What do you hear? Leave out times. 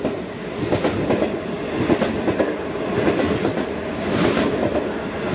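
Indian Pacific passenger train's stainless-steel carriages rolling past close by.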